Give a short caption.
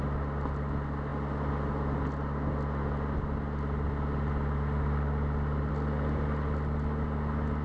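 Fiat Abarth 595's 1.4-litre turbocharged four-cylinder engine and exhaust at motorway speed, heard from beside the rear number plate.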